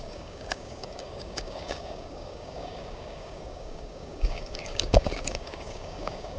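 A hooked fish splashes as it is swung out of the river, followed by faint handling clicks and a cluster of knocks and thumps about five seconds in as it is dropped onto the rocky bank. A steady low rush of flowing water runs underneath.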